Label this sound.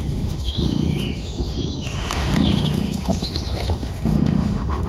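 dog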